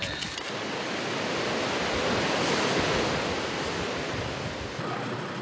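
Sea waves washing against a rocky shore, the surge swelling to a peak about halfway through and then fading.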